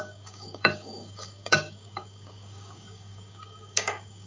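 A spoon knocking against a glass mixing bowl as grated carrot and shredded vegetables are tipped in and stirred: three sharp clinks in the first two seconds, then two more near the end.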